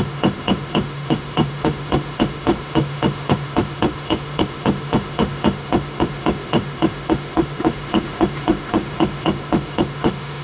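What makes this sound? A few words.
ticking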